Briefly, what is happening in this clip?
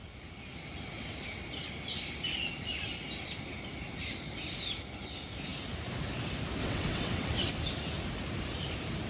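Rainforest ambience.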